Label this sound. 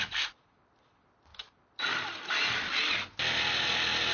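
jigsaw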